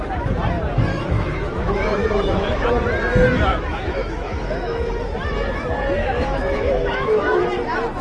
Hauptstr., Oldenburg - Brunnenlauf, preparation for public marathon
preparation for the Brunnenlauf, a public annual marathon, kids run will start soon.
(Sony PCM D50, Primo EM172)
Oldenburg, Germany, 7 June 2015